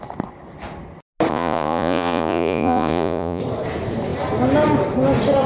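Indistinct chatter of several people talking at once in a room, starting abruptly after a brief cut to silence about a second in, with a sharp knock just after it starts.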